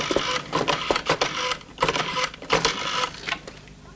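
Black rotary-dial telephone being dialled: the dial is turned and let go several times, each return a quick run of mechanical clicks, with short pauses between digits, stopping about three and a half seconds in.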